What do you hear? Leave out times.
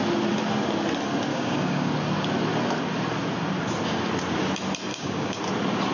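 Food-stall kitchen clatter: scattered knocks and clinks of a cleaver on a wooden block, and a metal strainer and plates against steel pots, as greens are blanched and served.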